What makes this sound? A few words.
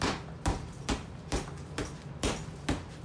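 punching bag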